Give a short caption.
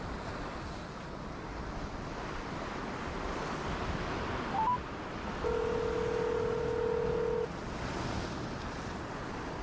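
Ocean surf washing against rocks, with wind on the microphone.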